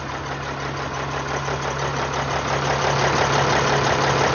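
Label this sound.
truck engine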